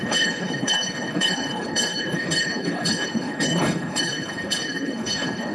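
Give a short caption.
Train running on the track.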